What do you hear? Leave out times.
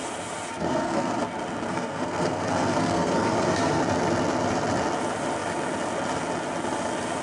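Homemade vaporizing methylated-spirit 'super burner' (a copper-tube jet burner) roaring steadily. The spirit is vaporizing in the heated copper tube and burning as a jet, which shows the burner is running self-sustained.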